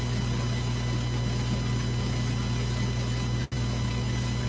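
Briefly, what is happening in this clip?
Steady electrical hum with a set of faint, constant high whines above it, unchanging throughout.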